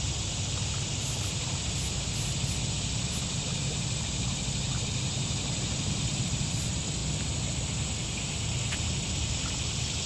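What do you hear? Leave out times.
Steady outdoor background noise: a low rumble and an even high hiss, with a few faint clicks and no distinct event standing out.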